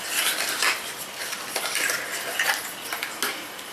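A small cardboard cosmetics box opened by hand and a dropper bottle slid out of it: scattered rustling and light clicks, the sharpest a little under a second in and again past three seconds.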